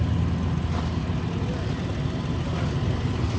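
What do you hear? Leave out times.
Fourth-generation Toyota 4Runner's engine running steadily at low speed as the truck crawls over rocks, with a few sharp clicks.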